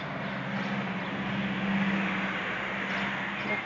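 A car driving past, its road noise swelling to a peak about halfway through and fading again, over a steady low hum.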